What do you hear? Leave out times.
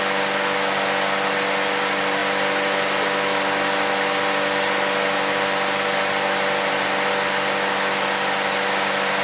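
Steady hiss with a low, even hum beneath it: room tone with no distinct events.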